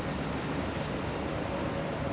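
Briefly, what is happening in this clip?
Steady rushing of wind and water at a ship's side, with a low engine hum underneath.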